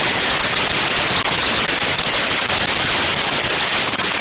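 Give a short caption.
Stadium crowd cheering and yelling loudly without a break as a deciding seventh baseball game is won.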